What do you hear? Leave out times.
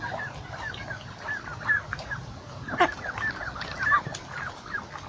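A flock of white domestic ducks calling, many short high-pitched calls overlapping one after another.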